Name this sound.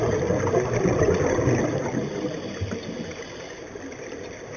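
scuba regulator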